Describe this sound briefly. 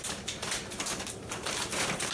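Plastic-wrapped grocery packs crinkling and rustling as they are handled in and out of a fabric bicycle front bag, with many small clicks and taps.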